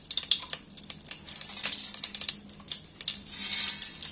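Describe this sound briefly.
Whole spices (cinnamon sticks, cardamom pods, bay leaves) sizzling in hot oil in an aluminium pot.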